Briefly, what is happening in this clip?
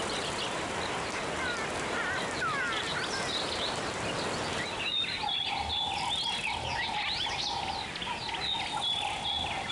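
Wild birds chirping and whistling in short calls over an even background hiss.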